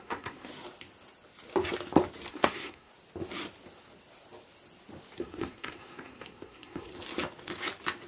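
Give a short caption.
Hands handling a leather bag flap and a crocheted cord bag while stitching the flap on with a bodkin and cotton cord.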